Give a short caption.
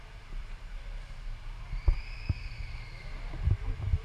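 Water rushing and sloshing around inflatable tubes drifting through a water-slide channel, a steady low rumble with a few dull knocks as the tubes bump the channel wall.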